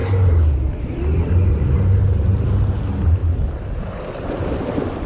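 Water rushing and splashing along the hull of a boat moving through the swell, with wind buffeting the microphone and a steady low rumble underneath.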